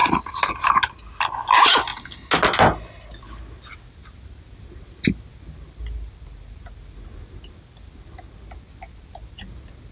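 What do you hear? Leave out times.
Hands handling small craft items.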